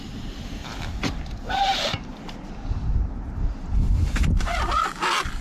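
A yabby pump being worked into wet sand: a sharp click, then several short sucking, squelching bursts of wet sand and water as the plunger is drawn and pushed.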